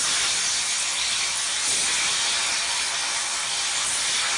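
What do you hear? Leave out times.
Marinated anchovies deep-frying in hot oil in an iron kadai: a steady sizzle with fine crackling throughout.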